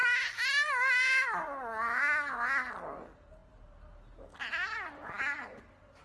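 Lion cub's juvenile roar: a long wavering cry that slides down in pitch over about three seconds, then a second, shorter wavering call about four and a half seconds in.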